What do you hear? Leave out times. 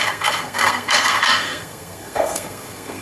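Handling noise of a PCP air rifle being worked on a padded table.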